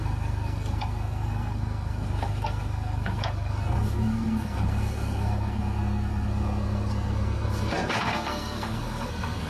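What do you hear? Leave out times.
JCB backhoe loader's diesel engine running with a steady low hum.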